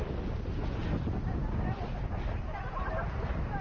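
Heavy wind buffeting on the microphone over river water rushing past an inflatable raft as its crew paddles.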